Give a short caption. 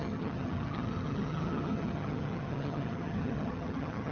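Steady low rumble of city traffic with a faint continuous hum.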